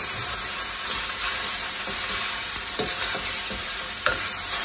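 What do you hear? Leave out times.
Rice noodles, tofu and broccoli sizzling in a hot wok while a metal spatula stirs and scrapes through them, with a few sharp clicks of the spatula against the pan.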